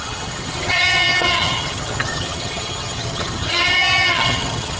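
An animal bleating twice, a call about a second in and another near four seconds, each under a second long, with a faint click in between.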